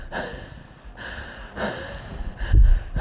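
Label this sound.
breathing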